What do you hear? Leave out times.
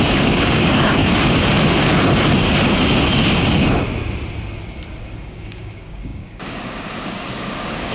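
N700-series Shinkansen trains passing at high speed, three passes one after another. Each is a loud, steady rush with a high hiss.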